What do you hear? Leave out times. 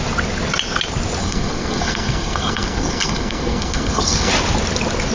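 A plastic spoon clinking and scraping against a small ceramic cup as seasonings are scooped out and sprinkled onto raw pork ribs in a wok, in a string of short, irregular clinks and taps.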